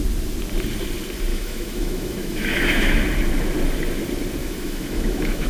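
Muffled underwater noise picked up by a GoPro in its waterproof housing on a shallow sandy seabed: a steady low rumble, with a brief hiss about two seconds in and a couple of faint clicks near the start.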